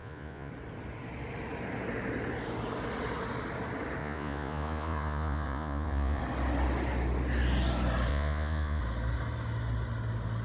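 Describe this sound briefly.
Street traffic.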